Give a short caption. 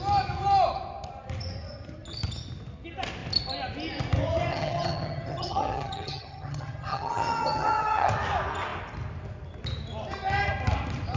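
Basketballs bouncing on a hardwood gym floor during a rebounding drill, echoing in a large gym, with players' voices shouting over the thuds.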